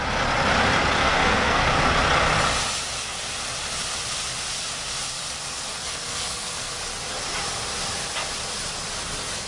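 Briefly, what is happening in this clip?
Pressurised water jets of a drive-through truck wheel wash spraying the wheels and underside of a passing truck: a steady hiss of spray, with the truck's engine running low underneath and occasional sharp clicks.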